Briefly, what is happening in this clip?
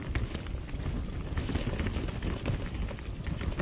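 Mountain bike ridden fast down a dirt trail.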